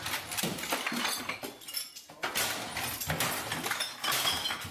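A person smashing household objects: a rapid, irregular run of crashes and clatter of hard things being struck and knocked over.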